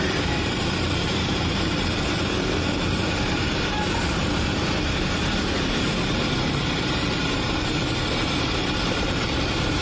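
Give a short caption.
A large wok of vermicelli-stuffed tofu deep-frying in hot oil, a steady sizzle, over a steady low rumble of road traffic.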